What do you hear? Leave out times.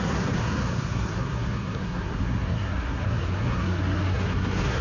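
Steady rumble of road traffic.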